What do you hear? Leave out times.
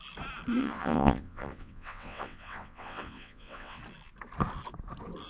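Fishing reel being cranked against a hooked fish during a jigging fight, with irregular clicks and knocks from the reel and the boat.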